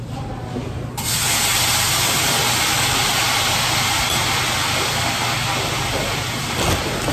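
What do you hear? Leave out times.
Grilled cheese sandwich frying in a hot pan on a gas stove.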